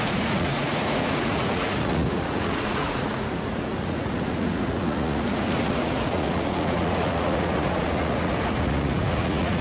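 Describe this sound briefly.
Ocean surf breaking and washing in continuously over a shallow sandy shore, a steady rush of white water that eases briefly a couple of times before building again.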